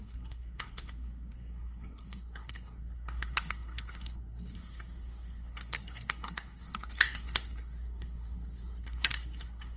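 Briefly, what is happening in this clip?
Small irregular clicks and crackles from iron-on vinyl being slowly peeled off its carrier sheet by hand during weeding, with fingernails touching the plastic light pad.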